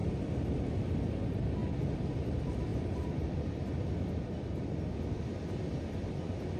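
Steady outdoor rushing noise of wind and surf at the seashore, even and unbroken.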